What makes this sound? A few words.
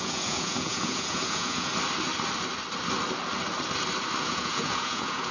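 firework fountain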